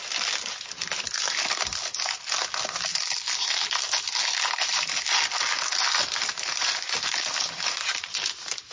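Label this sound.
cellophane wrapper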